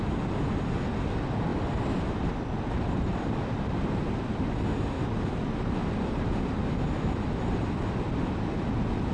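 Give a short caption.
Suzuki GSF1250 Bandit motorcycle on the move: a steady rumble of engine, wind and road noise.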